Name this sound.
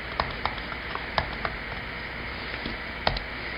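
stylus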